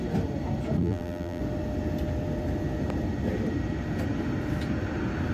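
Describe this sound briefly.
Yongin EverLine light-metro train running steadily on its elevated track and into a station, a continuous low rumble throughout.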